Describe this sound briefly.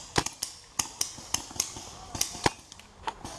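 Paintball markers firing.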